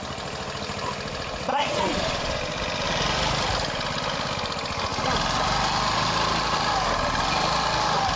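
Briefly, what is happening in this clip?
A small motor scooter engine idling.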